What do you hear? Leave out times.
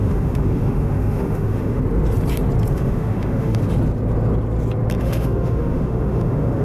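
Inside the cabin of a moving small car.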